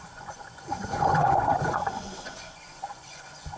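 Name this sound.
regulator bubbles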